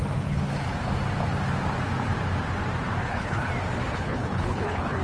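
Steady low rumble of road traffic, with faint scattered bird calls over it.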